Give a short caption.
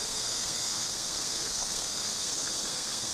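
Small fountain jets splashing into a garden pond as a steady rush of water.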